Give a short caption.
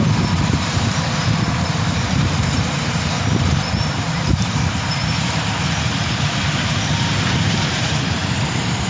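Sunshine 1100 combine harvester running steadily as it works the wheat field, heard from a distance as a low, even rumble with a wash of hiss over it.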